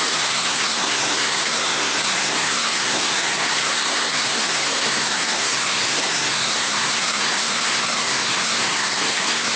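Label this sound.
waterfall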